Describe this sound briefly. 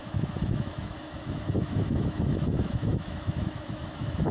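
A 2 HP paddle wheel aerator running at speed, its paddles churning the water and throwing up spray. Gusty wind rumble on the microphone is the loudest sound throughout.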